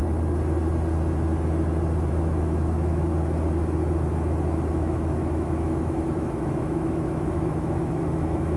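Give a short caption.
Cabin noise of a Boeing 737-800 in flight, heard from a window seat over the wing: its CFM56-7B24 turbofan engines and the airflow make a loud, steady low drone with a hum above it.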